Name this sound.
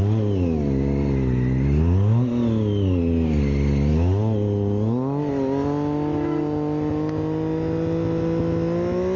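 motorcycle engine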